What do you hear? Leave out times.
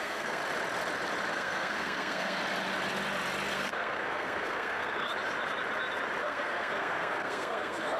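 Street ambience of traffic and vehicle engines mixed with indistinct voices, its character changing abruptly several times as the shots change.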